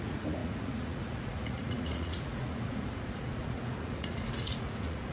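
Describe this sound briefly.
Steel bolts clinking together in a hand, three short jingling bursts over a steady low background hum.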